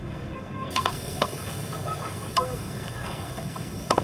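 A metal spoon stirs meat in a hot aluminium frying pan while it sizzles. The spoon clinks and scrapes sharply against the pan several times, and the sizzling hiss starts about a second in.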